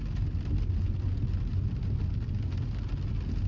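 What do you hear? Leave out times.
A car driving in the rain: a steady low rumble of the moving car with the hiss of rain and wet road over it.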